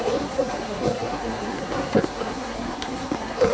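Game-drive vehicle's engine running steadily as it creeps along at low speed.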